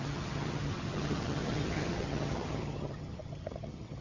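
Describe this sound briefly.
Water noise picked up by an underwater camera just below the surface.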